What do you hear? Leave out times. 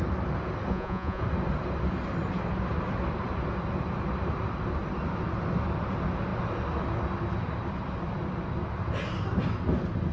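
London Underground 1972 Stock Bakerloo line train heard from inside the carriage.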